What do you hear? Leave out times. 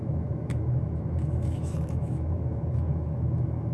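Album packaging and its paper and plastic contents being handled by hand: scattered light scrapes, rustles and clicks over a steady low hum.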